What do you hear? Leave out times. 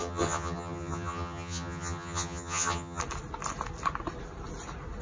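Newborn puppies nursing from their mother: faint, scattered wet suckling clicks.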